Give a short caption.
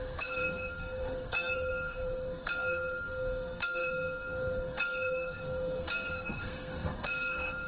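Narrow-gauge steam locomotive ringing its bell steadily while street running.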